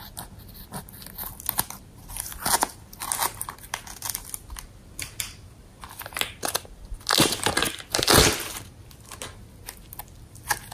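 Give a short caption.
Slime being squeezed from a plastic piping bag and stretched by hand: irregular crackly squishes and plastic crinkles.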